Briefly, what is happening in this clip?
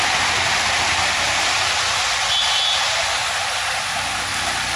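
Small rocky stream running over boulders, a steady rushing of water.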